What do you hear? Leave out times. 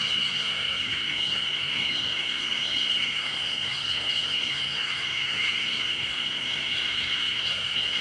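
Steady chorus of singing insects in a forest: a continuous high-pitched drone that never lets up, with faint repeated chirps higher up coming and going.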